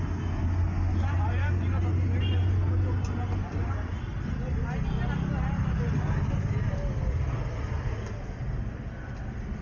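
Roadside traffic: a heavy vehicle's engine runs close by as a low drone, which moves up in pitch about halfway through, with people talking over it.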